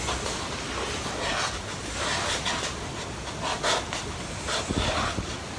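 A pen writing on a paper cup: faint, short strokes at irregular moments with pauses between them.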